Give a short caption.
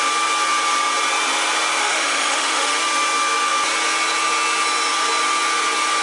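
SCM Morbidelli N100 CNC router running steadily as it machines MDF: an even spindle whine over the rush of the machine's dust extraction.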